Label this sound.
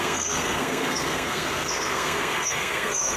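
bird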